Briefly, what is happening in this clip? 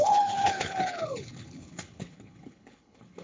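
A kick scooter rolls past on pavement.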